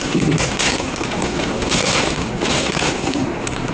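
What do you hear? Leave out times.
Thin plastic zip-lock bag crinkling and rustling in irregular bursts as it is held open and handled.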